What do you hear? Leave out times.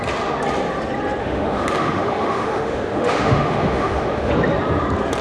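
Badminton rally.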